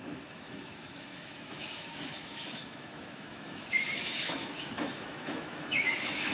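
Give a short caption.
A TEM2 diesel-electric shunting locomotive passes hauling a train of wagons.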